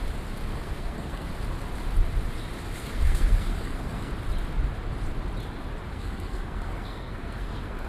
Ln., Changhe St., North Dist., Hsinchu City - In the alley
In the alley, wind and Leaves, Bird, The distance fighter flew through, Binaural recordings, Sony PCM D100+ Soundman OKM II